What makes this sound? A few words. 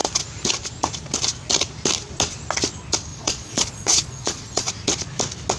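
mortar and pestle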